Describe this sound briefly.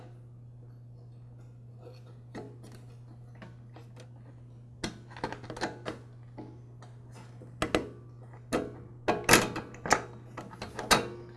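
Scattered clicks and clinks of a gasket and a plastic air filter base being handled and slid onto a lawn mower carburetor's metal mounting studs, in irregular clusters, over a steady low hum.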